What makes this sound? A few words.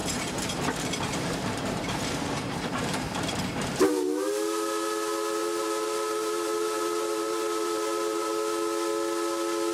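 steam locomotive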